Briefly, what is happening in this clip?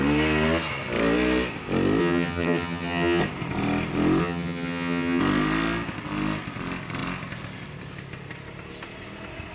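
Vintage trials motorcycle engine pulling at low revs as the bike climbs a steep section.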